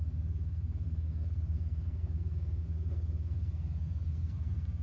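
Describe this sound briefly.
Boat motor running steadily underway, a low drone at an even pitch.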